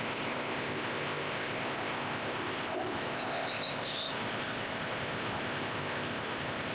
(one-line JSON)
{"title": "forest-birds-insects-noise of trees, White Sea, Russia - forest-birds-insects-noise of trees", "date": "2014-06-10 21:50:00", "description": "forest-birds-insects-noise of trees.\nВ лесу, шум деревьев, пение птиц, комары.", "latitude": "65.19", "longitude": "39.96", "altitude": "4", "timezone": "Europe/Moscow"}